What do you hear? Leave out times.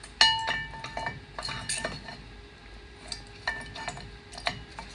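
Metal parts being handled: scattered clinks and knocks.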